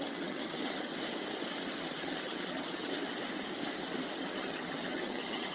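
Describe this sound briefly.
Stream water rushing and splashing steadily where it pours into a pool.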